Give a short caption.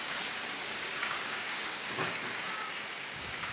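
Heavy tropical downpour, a steady dense hiss of rain falling on trees, grass and pavement.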